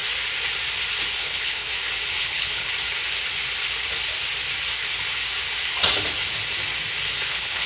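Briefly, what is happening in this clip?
Food sizzling steadily in a frying pan.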